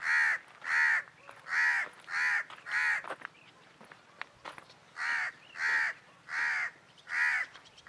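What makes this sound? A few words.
crow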